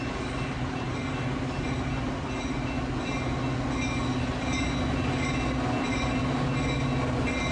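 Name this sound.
train horn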